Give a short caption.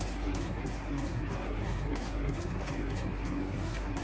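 Steady low electrical hum with a faint even hiss: room tone with no distinct event.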